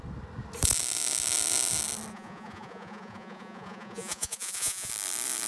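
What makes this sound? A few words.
welder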